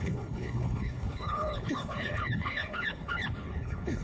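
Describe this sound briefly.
A flock of gulls calling.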